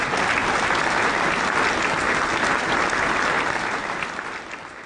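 Applause: many hands clapping in a dense, even patter that fades out over the last second or so.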